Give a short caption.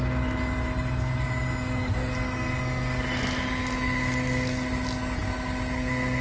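Diode laser engraver running: the steady hum and whine of its fan and stepper motors.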